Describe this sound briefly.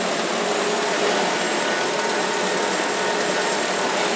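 Steady machinery noise of a car assembly line: a broad even whooshing hiss with a thin high whine over it.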